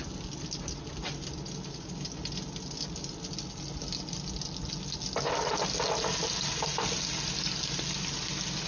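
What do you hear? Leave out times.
Diced white onion frying in melted butter in a nonstick wok.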